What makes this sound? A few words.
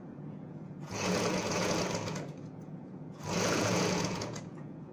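sewing machine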